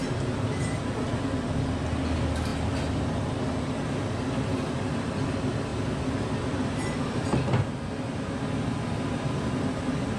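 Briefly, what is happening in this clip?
A steady low rumble, with two short knocks of ceramic bowls or utensils.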